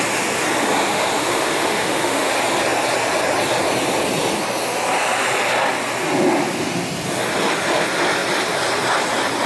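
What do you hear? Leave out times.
Pressure washer jet spraying water in a steady hiss, first over an engine bay.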